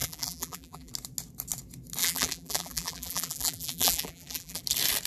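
Foil wrapper of a Pokémon booster pack being torn open and crinkled by hand: a dense stream of sharp crinkles and crackles, with a longer tearing rasp about five seconds in.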